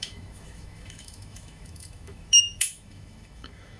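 A cable being plugged back into a Genisys ambulance control module: faint handling clicks, then a very short high-pitched ring followed by a sharp click about two and a half seconds in.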